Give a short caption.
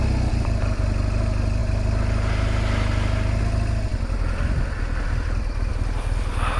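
BMW R1200GS boxer-twin engine running on the road, its pitch rising and falling several times as the bike speeds up and slows, over a steady low rumble.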